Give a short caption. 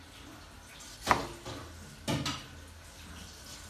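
Kitchen knife slicing lemons and knocking down on a plastic cutting board: about ten sharp knocks at uneven intervals, with softer cutting and scraping sounds between them.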